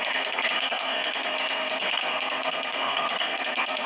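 Light plastic clicks from a computer mouse's scroll wheel, coming in quick runs of several even clicks with short pauses between, as a long list is scrolled.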